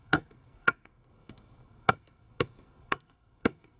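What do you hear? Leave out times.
Dawson Raider 5 fixed-blade knife chopping into a wooden stick.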